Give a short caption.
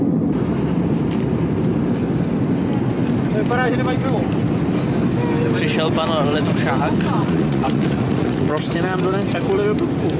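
Steady, loud low rumble of a jet airliner's engines and rushing air, heard from inside the cabin as the plane climbs after takeoff.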